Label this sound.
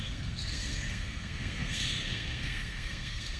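kart tyres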